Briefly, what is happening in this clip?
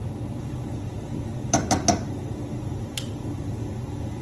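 A metal spoon clinks against a glass jar and the rim of a cooking pot as garlic paste is scooped out and tapped off.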